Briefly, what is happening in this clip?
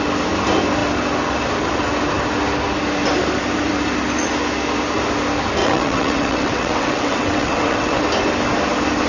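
Steady machine-shop noise from a CNC turning lathe running.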